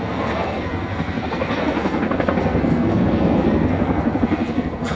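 RAF Boeing Chinook tandem-rotor helicopter flying low overhead: the rapid beat of its twin rotors' blades over the turbine engines, growing louder a few seconds in as it banks above.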